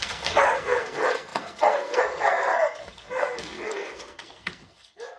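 A dog barking in a quick run of short, high barks that grow fainter near the end.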